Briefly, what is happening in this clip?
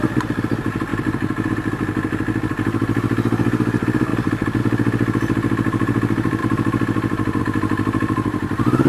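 CFMoto 400NK motorcycle's parallel-twin engine running on the move.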